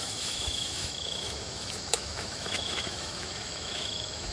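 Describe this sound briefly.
Insects chirping and trilling steadily in a high chorus.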